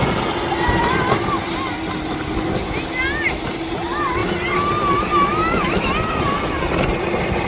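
Electric drive motors and gearboxes of a Power Wheels Jeep, run on a 20-volt battery, whining at a steady pitch as the plastic wheels roll over dry grass.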